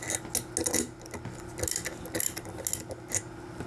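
A 7/16-inch ratcheting box wrench clicking as it turns the fill nipple on a paintball tank's regulator to loosen it. It makes a string of short, irregular metal clicks, about ten in four seconds.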